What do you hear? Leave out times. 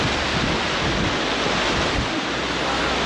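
Steady wash of surf breaking along a sandy beach, with wind rumbling on the microphone.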